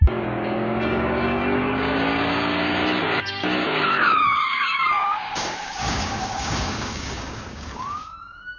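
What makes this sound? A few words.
siren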